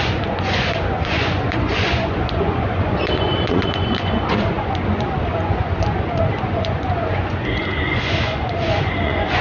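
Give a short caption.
Palm squirrel chewing wheat grains close to the microphone.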